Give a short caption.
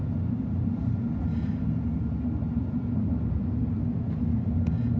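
Electric tram heard from inside, running on its rails: a steady low rumble with a faint steady whine and a few light clicks.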